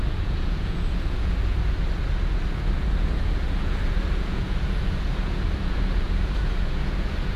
Fuqian Rd., Miaoli City - Next to the tracks
Next to the tracks, The train runs through